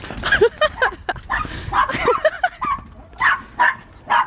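A small fluffy white dog barking repeatedly, about a dozen quick, short barks.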